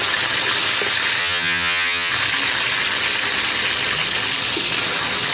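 Dorado (mahi-mahi) steaks frying in hot oil in a pan, a steady sizzle like rain.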